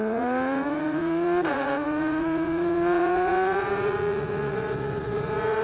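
RC dirt bike's motor whining as the bike accelerates, rising in pitch. Its pitch drops suddenly with a click just under two seconds in, then climbs slowly again.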